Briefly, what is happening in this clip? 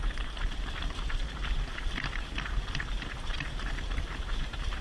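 Many runners' footsteps on tarmac as short, irregular taps, over the low rumble of a running stroller's wheels rolling on the road and wind buffeting the microphone.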